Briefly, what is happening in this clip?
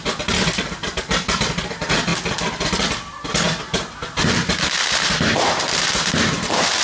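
Fireworks firing in quick succession.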